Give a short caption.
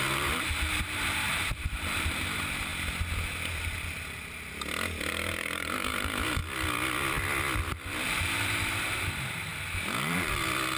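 KTM 450SX's single-cylinder four-stroke engine revving hard at racing speed. Its pitch climbs and drops back again and again as the rider accelerates, shifts and rolls off. There are a few sharp knocks along the way.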